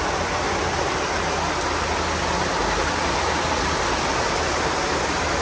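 Creek water running through a concrete culvert, a steady, even noise.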